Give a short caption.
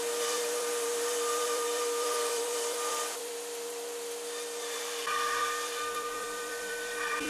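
CNC router spindle running with a steady high whine while its compression bit cuts through melamine sheet, over a constant rush of air from the dust extraction.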